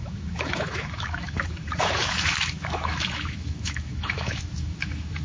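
Footsteps splashing through shallow muddy water, with a louder splash and slosh about two seconds in, over a steady low rumble.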